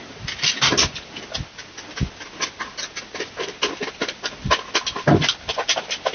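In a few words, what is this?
vacuum cleaner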